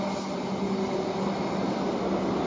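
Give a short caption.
British Rail Class 43 HST (InterCity 125) diesel power car running as the train passes at speed, its engine making a steady drone over the rumble of the coaches on the rails.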